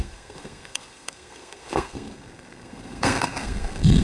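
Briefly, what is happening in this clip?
Scattered knocks, bumps and thumps of two people scuffling and of the handheld camera being jostled.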